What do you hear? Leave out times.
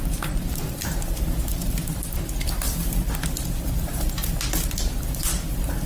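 Wood fire burning in an open fireplace: burning firewood crackling in dense, irregular snaps over a steady low rumble, with a few louder pops.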